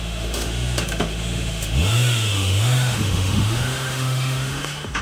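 Mitsubishi Pajero Mini kei car idling, then pulling away about one and a half seconds in, its engine note rising and wavering as it accelerates off. The sound fades near the end.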